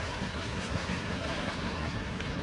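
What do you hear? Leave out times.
Union Pacific freight train's cars rolling past: a steady heavy rumble with the wheels clattering over the rail joints.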